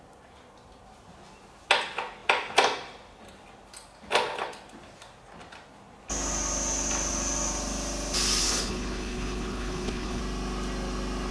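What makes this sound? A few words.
drill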